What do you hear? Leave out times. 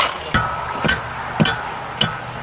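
Shovels scraping and scooping soil.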